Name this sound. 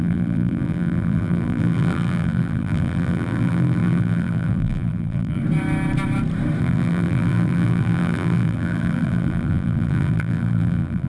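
car engine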